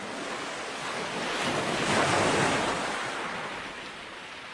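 Ocean surf breaking and washing up a sandy beach: a rushing wash that swells to its loudest about two seconds in, then slowly recedes.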